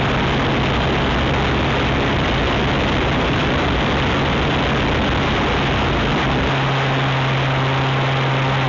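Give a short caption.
The .46 nitro engine of a Swift 40 RC plane runs steadily at an unchanging pitch in flight, heard from a camera on the wing, over dense wind rush.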